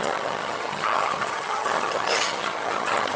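Horse's hooves on the sand footing of an indoor arena as it trots, with three louder short sounds about a second and a quarter apart.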